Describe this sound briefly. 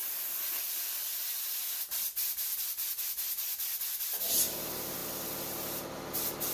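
Airbrush blowing air and rinse water through its nozzle while being cleaned.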